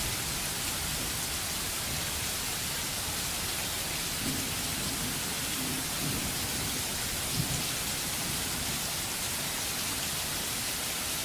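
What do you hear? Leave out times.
Rain-and-thunder ambience.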